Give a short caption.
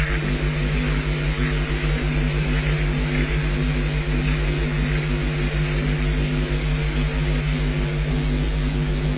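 Steady electrical hum and hiss on a nest webcam's audio feed.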